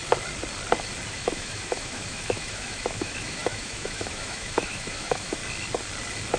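Slow footsteps on wooden porch boards: soft, sharp taps about every half second to second, some in quick pairs. A faint, steady high chirping runs behind them.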